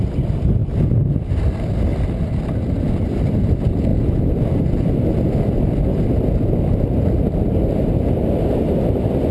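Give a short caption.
Steady rush of wind buffeting the camera microphone.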